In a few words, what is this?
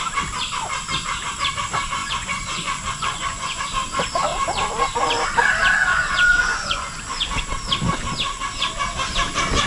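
chicken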